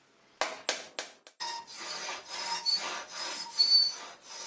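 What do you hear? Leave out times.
Bursts of quick hammer taps, six to eight strikes at a time, driving a wooden dowel into a hole through a timber frame joint.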